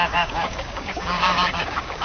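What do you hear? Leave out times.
A flock of waterbirds on a lake calling over one another: many short, overlapping quacks and honks.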